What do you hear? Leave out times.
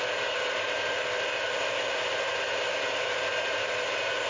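ESU LokSound XL V4.0 sound decoder in a Piko G-scale BR 199 model locomotive, playing its 12 KVD diesel engine sound steadily through the model's speaker with the loco standing still.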